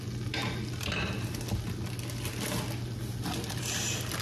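Chopped garlic sizzling in butter and oil in a frying pan, a steady fine crackle with a few sharper pops about half a second and a second in.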